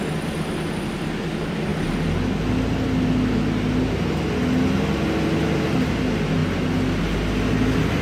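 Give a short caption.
Alexander Dennis Enviro 400 double-decker bus running in service, heard from the upper deck.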